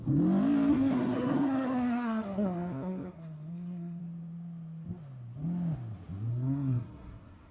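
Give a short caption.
Rally cars passing one after another at full throttle on a gravel stage, their engines revving hard with the pitch rising and dropping through the gear changes, and gravel spraying under the tyres. Several loud passes come and go.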